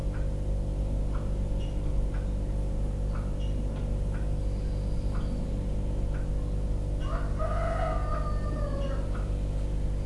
Unnamed Road, Dorchester, UK - New Barn Morning Meditation Pt1
This upload captures the morning chant read in English and then chanted in Vietnamese. (Sennheiser 8020s either side of a Jecklin Disk on a SD MixPre6)